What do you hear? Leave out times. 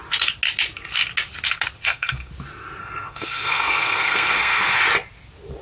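Several short clicks and taps from handling a vape box mod and its tank.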